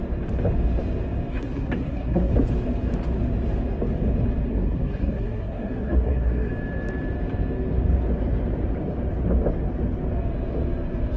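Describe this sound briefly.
Alstom Citadis tram running on its rails: a steady rumble of wheels on track with scattered clicks.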